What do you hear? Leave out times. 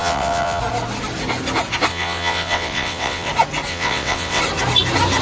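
A flat metal blade scraping along the edge of a plastic car tail-light lens in repeated short, irregular strokes.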